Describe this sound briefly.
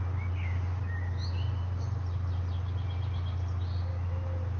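Steady low drone of a car driving, heard from inside the cabin. Over it a bird sings: a few chirps.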